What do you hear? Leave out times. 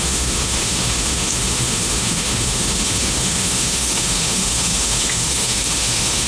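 Hot oil sizzling steadily with a fine crackle as potato-filled pastry pockets deep-fry in a pan. It grows a little louder as more pockets are laid into the oil.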